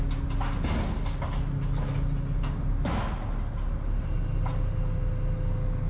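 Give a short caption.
Truck-mounted crane's diesel engine running steadily, heard from inside the operator's cab, with scattered sharp clicks and knocks.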